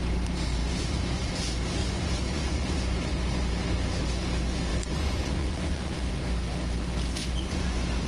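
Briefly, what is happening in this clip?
Steady low hum of a stopped Metro-North electric commuter train, heard from inside the passenger car.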